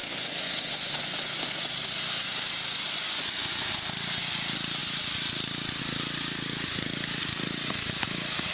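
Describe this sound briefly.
Lawn tractor engine running steadily under way, with a loud, even drone throughout.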